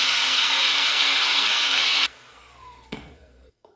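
Personal bullet-style blender running steadily, mixing a hot liquid matcha drink, then switched off a little over two seconds in, its motor whine falling as it spins down. A single click follows about three seconds in.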